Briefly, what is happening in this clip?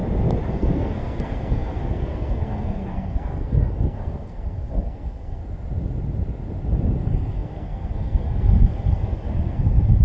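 Airflow buffeting the camera's microphone during a paraglider flight: a low rushing wind noise that swells and eases in gusts.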